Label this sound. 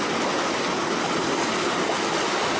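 ocean waves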